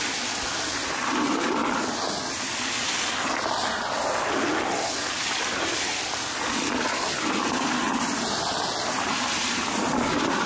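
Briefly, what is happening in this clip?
Unshelled peanuts being stirred and scrubbed in a tub of muddy water: a steady rush of water with irregular sloshing as the shells rub against each other to loosen the soil.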